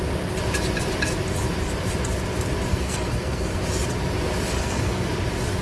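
Steady low hum with a few faint, light clicks.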